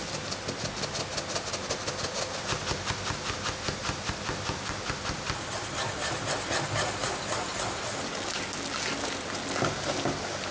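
Flour sifted through a stainless mesh sieve, then a wire whisk working flour and eggs into crepe batter in a glass bowl: quick rhythmic scraping and clicking strokes, several a second.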